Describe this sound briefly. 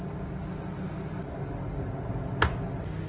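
A metal fork stirring egg mixture in a glass baking dish.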